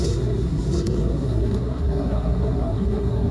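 Inside the cabin of an SMRT R151 electric metro train running along the line: a steady low rumble from the wheels and track, with a faint traction-motor whine rising slowly in pitch as the train picks up speed.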